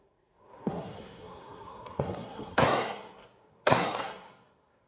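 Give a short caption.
Carbine shots, each a sharp crack with a long echoing decay, fired singly and in quick pairs at uneven intervals, about ten in all.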